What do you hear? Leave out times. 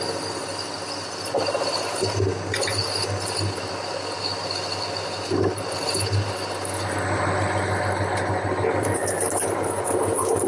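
Boxford lathe running with a steady motor hum while a parting-off tool cuts into a spinning aluminium bar, with a few sharp clicks along the way.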